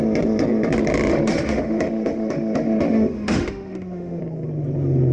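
Modified Volvo 850's engine revved hard in a rev battle. The revs climb quickly and hold high while the exhaust pops and crackles, one loud bang comes from the exhaust about three and a half seconds in, then the revs fall away.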